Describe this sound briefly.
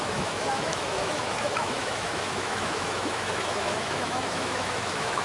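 Shallow river rippling over stones, a steady rush of flowing water.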